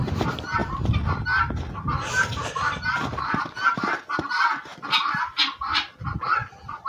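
Hens clucking, many short calls repeating several times a second.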